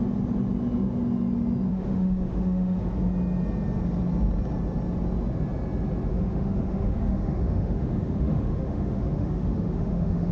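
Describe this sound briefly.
Boeing 717-200's Rolls-Royce BR715 turbofan engines roaring at takeoff thrust: a loud, steady roar with a low droning tone and fainter high whines.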